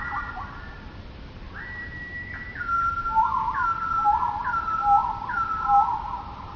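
Clear, high whistled notes in repeating phrases: held tones that step down in pitch, and in the second half short notes sliding up and down, about one a second.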